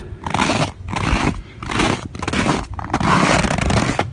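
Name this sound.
footsteps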